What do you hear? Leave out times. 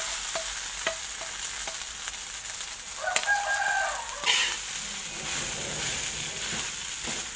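Rice stir-frying in a hot, oiled metal wok.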